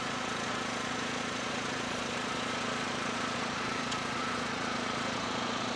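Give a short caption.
Genpac 7800E petrol generator's four-cycle engine running steadily just after starting, on a test run after a carburetor service, fresh fuel and a new spark plug.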